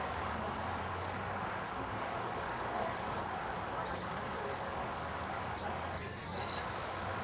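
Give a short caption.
Gundog whistle.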